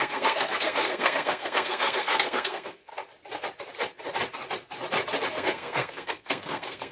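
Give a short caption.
Tenon saw cutting through a thick fallen branch held in a workbench vise: rapid back-and-forth strokes rasping through the wood.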